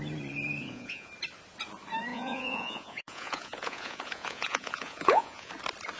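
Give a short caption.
Farmyard poultry calling.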